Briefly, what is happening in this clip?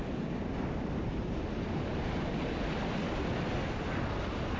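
Ocean surf washing against the shore with wind buffeting the microphone: a steady, loud rushing noise.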